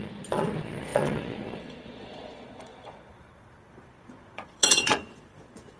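Metal hand tools clinking as a socket and extension are handled: three clanks in the first second or so, then a louder, brief metallic clatter about five seconds in.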